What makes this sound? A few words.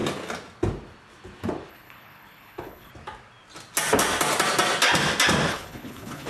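cordless drill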